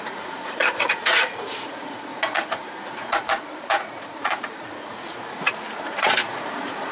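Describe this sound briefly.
Irregular clicks, taps and metallic knocks of a screwdriver working on a Dell OptiPlex 755 desktop, loosening the CPU heatsink.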